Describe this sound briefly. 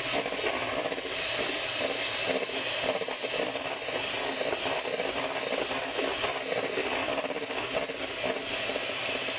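Electric hand mixer running steadily, its beaters whipping egg whites in a stainless steel bowl up to the stiff-peak stage.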